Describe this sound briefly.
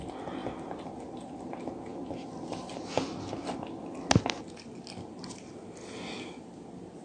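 A cat eating from a plastic tray: faint chewing and mouth clicks throughout.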